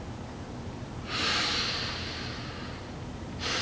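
A woman breathing audibly during a pause in her speech: one long breath that starts sharply and fades over about a second and a half, then a shorter breath near the end.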